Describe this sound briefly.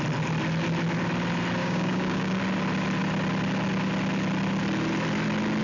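Drag car's engine running loud at the starting line.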